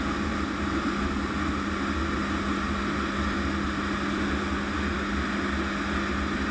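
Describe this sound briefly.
Lockheed T-33 jet trainer in flight, heard inside the closed cockpit: the Allison J33 turbojet and rushing air, steady and loud, with a constant low hum.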